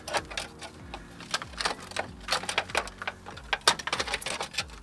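Irregular metallic clicks and clinks of a truck's front hub and steering knuckle assembly being shifted and handled by hand.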